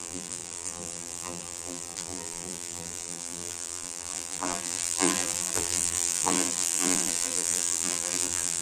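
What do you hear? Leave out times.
Sliced onion and chopped garlic sizzling in hot oil in a frying pan.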